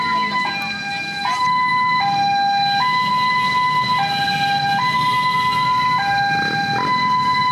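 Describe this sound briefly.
Vehicle sirens.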